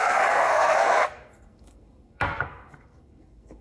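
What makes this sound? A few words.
whipped cream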